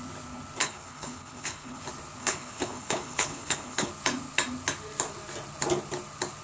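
A metal spoon scrapes and clinks against a steel kadhai while stirring cooked chickpeas. The strokes come as sharp clicks, speeding up to about three a second after a couple of seconds and stopping shortly before the end.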